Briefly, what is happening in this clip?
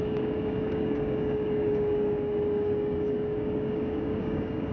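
Jet airliner in flight heard from inside the cabin beside the wing's turbofan engine: a steady, loud rumble and rush of engine and airflow.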